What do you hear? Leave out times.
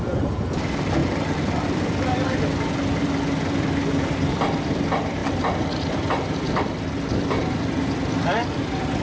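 Land Rover Defender engine idling steadily.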